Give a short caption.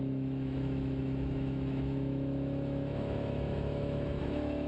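SEAT Leon Supercopa race car's turbocharged four-cylinder engine running hard under race conditions, heard inside the stripped cabin. The engine note holds and climbs through each gear.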